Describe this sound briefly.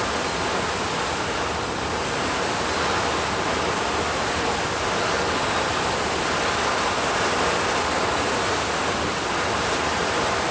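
Steady rush of wind and sea water around a moving ferry, an even, unbroken noise with no distinct events.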